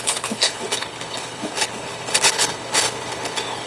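A few quick, sharp clicks and knocks in the first second as a coffee mug is handled and picked up, then a faint quiet room background.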